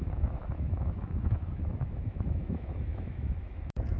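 Wind buffeting the microphone outdoors: an uneven, low rumble.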